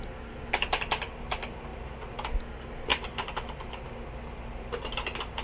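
Keys of a Tandy TRS-80 Color Computer 2 keyboard clicking as a line of text is typed, in short runs of keystrokes with pauses between them.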